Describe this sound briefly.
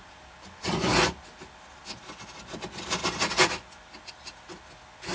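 Fine-toothed hand saw cutting into a rosewood saw handle held in a vise. A couple of single strokes start the cut.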